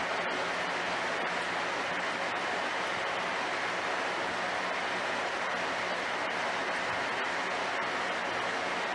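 Steady hiss of moving water from aquarium filtration, with a low, even electrical hum underneath.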